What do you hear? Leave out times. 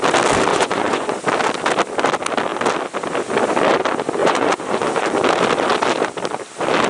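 Strong, gusting typhoon wind buffeting the microphone, with the rush of heavy storm surf breaking against a harbour breakwater beneath it.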